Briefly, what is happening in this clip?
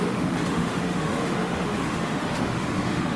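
Steady rushing background noise with a low hum underneath and a few faint clicks.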